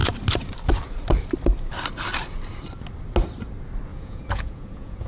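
A knife striking a wooden chopping block as an onion is sliced: several quick, sharp knocks in the first couple of seconds, then a single knock and a few fainter ones further apart.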